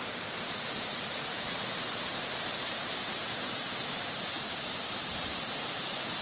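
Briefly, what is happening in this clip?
A small waterfall cascading over rocks into a shallow stream: a loud, steady rush of falling water that stays even throughout.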